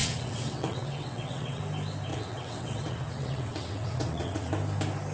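Chalk writing on a blackboard, heard as a few light taps, over a steady low hum. A quick series of faint high chirps is heard early on.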